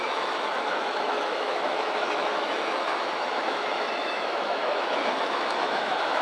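Autorack freight cars rolling past: steady, loud noise of steel wheels running on the rails.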